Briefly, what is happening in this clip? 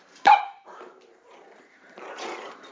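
A small dog barking.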